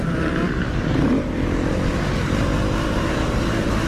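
KTM 250 SX-F four-stroke single-cylinder motocross engine running under throttle while being ridden, its pitch rising and falling with the throttle, with a clear rise about a second in.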